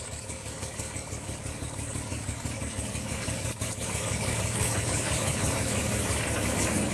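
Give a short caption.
Diesel locomotive engine throbbing steadily and growing louder throughout.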